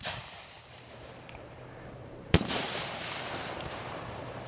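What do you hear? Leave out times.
Aerial firework shells bursting.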